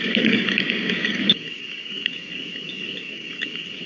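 Rain falling on the nest and the nest camera: irregular sharp drips and ticks over a steady hiss of rain. About one and a half seconds in, the drips thin out and the hiss grows fainter.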